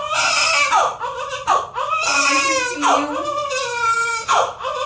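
A newborn baby crying hard, with about five wailing cries in a row, each rising and falling over roughly a second, separated by short sharp breaths.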